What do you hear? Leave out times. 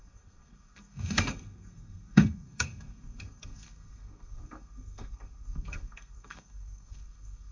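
A Mirror dinghy's gaff mainsail being hoisted by hand: irregular rustling and scraping of sail cloth and rope.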